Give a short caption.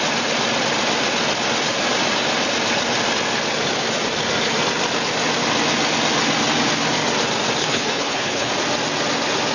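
1993 Jeep Cherokee engine idling cold.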